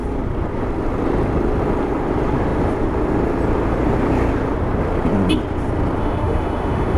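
Bajaj Pulsar 150 motorcycle's single-cylinder engine running steadily while riding along a road, with a steady rush of road and wind noise.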